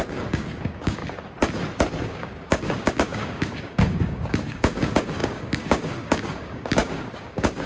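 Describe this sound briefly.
Argento Leviathan firework battery firing.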